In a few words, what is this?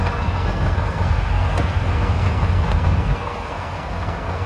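diesel locomotive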